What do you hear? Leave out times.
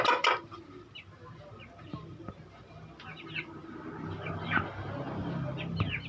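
Young Aseel chicken calling.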